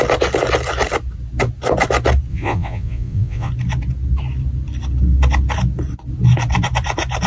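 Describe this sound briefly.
Thin metal tool scraping and crumbling pressed eyeshadow powder in its pans: rapid gritty scratching strokes in bursts, with short pauses between them.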